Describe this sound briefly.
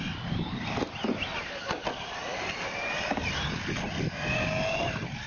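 Radio-controlled UTV trucks racing on loose gravel: their motors give short rising whines as they accelerate, again and again, over a steady low rumble.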